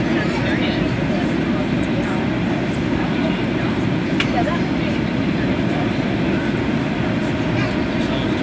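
Steady engine and airflow noise inside the cabin of a Boeing 737 descending on approach to land. Indistinct passenger voices murmur underneath, and there is a single light click about four seconds in.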